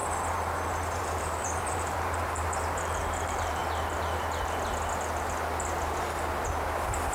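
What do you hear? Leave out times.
Outdoor ambience.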